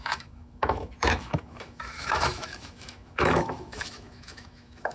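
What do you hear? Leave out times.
Irregular clicks, taps and light scrapes of a screwdriver and hands working on a small space heater's plastic housing and power-cord wires, with a few sharper knocks.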